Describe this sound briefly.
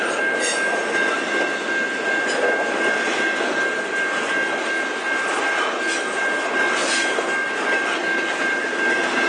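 Double-stack intermodal well cars rolling past close by: a steady rumble of wheels on rail with clickety-clack and occasional sharp clanks. A thin, steady high-pitched tone rings on over the rumble.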